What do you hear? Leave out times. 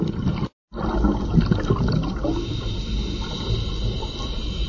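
Underwater sound picked up by a diving camera: a continuous rushing, bubbling wash of water.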